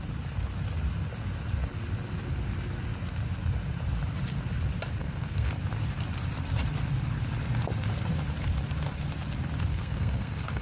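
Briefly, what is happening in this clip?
Kho quẹt sauce of fish sauce, sugar and oil sizzling and bubbling in a wok over an open wood fire, with scattered sharp crackles and pops from the burning sticks and leaves over a steady low rumble.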